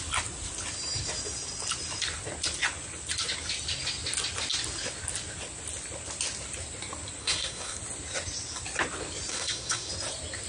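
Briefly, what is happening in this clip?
Two people eating with chopsticks from small ceramic bowls: chewing, with irregular sharp clicks of chopsticks tapping the bowls.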